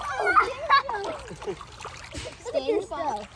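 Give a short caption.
Young children's voices chattering and squealing, with splashing in shallow river water.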